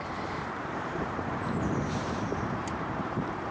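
Steady outdoor background rumble with wind on the microphone, a faint high chirp about one and a half seconds in, and a single light click near the end.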